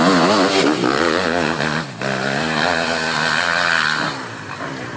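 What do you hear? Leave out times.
Enduro motorcycle engines revving hard on a dirt trail, their pitch repeatedly climbing and dropping with throttle and gear changes.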